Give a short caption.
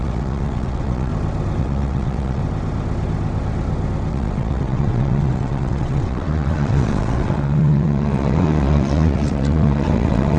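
Detroit Diesel 8V92 two-stroke V8 of a 1978 Peterbilt 359, heard from inside the cab.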